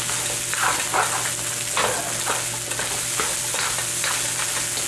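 Fried rice sizzling in oil in a wok that is not non-stick, while a slotted spatula tosses and scrapes it. The spatula makes about eight irregular scrapes against the pan over a steady sizzle.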